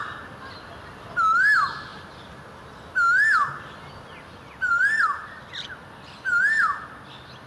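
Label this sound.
koel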